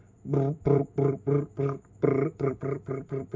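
A man's voice imitating machine-pistol fire by mouth: a long run of short, evenly spaced syllables like "ter ter ter", about five a second.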